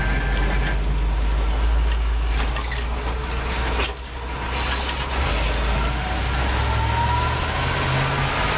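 A 318 V8 truck engine running on wood gas, heard from inside the cab as the truck accelerates, with a steady low drone. There is a brief dip about halfway through, and a rising whine builds over the last few seconds as speed climbs.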